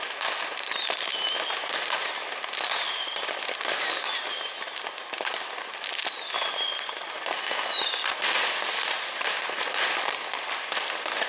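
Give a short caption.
New Year fireworks going off all around: a constant crackle with many sharp firecracker and rocket bangs.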